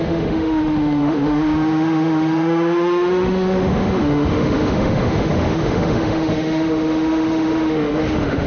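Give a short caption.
Praga DD2 gearbox kart's Rotax 125 cc two-stroke engine at full throttle, very loud. It holds a steady pitch on the straight.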